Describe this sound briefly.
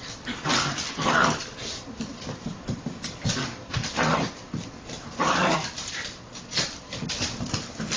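Rat terrier puppy and adult rat terrier play-fighting, making short yips and whimpers in irregular bursts.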